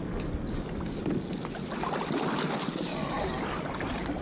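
Sea water sloshing and splashing against a fishing kayak, with a few short knocks about one and two seconds in.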